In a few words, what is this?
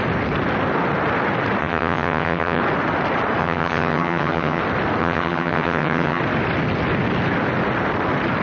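wind noise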